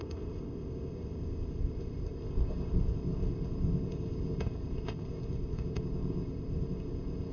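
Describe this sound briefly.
Steady low rumble of road and drivetrain noise inside the cabin of a Lexus RX-450h driving slowly, with a few faint clicks.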